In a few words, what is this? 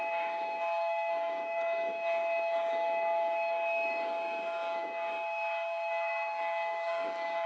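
warning siren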